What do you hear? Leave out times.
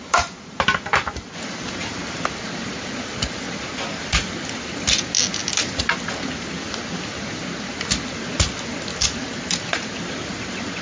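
Blows from a hand tool on wood.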